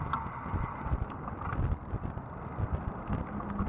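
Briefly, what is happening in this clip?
Fat-tire electric bike riding on pavement: a steady whine that comes and goes over the constant rumble of the tires, with a few small clicks from bumps.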